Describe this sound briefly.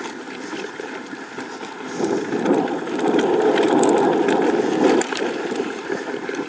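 Mountain bike rolling fast down a dry dirt singletrack: tyre noise on the dirt mixed with wind rushing past the camera.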